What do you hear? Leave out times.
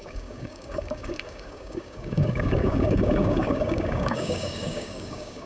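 Scuba diver breathing through a regulator underwater.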